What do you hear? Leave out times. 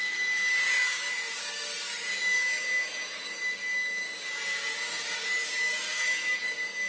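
The eight small 0720 rotor motors of a Walkera QR Spacewalker micro octocopter whining in flight, with a steady high tone.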